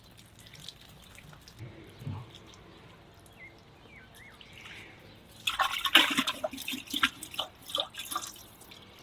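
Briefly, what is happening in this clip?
Water from a garden hose splashing and dripping onto a raw whole lamb carcass as it is rinsed by hand.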